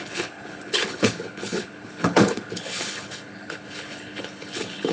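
Cardboard box and paper packaging being handled by hand: scattered taps, knocks and rustles, the loudest knock about two and a half seconds in.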